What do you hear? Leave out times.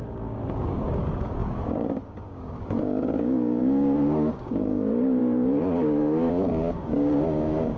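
Enduro motorcycle engine revving hard, its pitch rising and falling again and again as the throttle is opened and closed.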